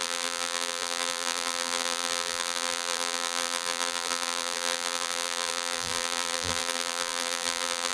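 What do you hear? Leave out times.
A swarm of honeybees buzzing steadily as the dense mass crawls back into its hive.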